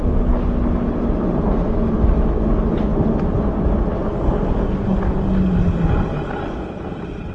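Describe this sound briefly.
Wind rushing on the camera microphone and tyre noise from a Sondors Fold X electric bike riding on asphalt, with the hub motor's steady whine.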